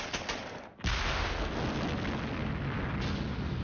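Rapid machine-gun fire, about seven shots a second, stops about a second in. A heavy explosion breaks in at once, and its deep rumble goes on.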